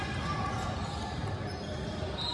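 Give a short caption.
Basketball game sounds in a large, echoing gym: a ball bouncing on the hardwood court, with players and spectators calling out.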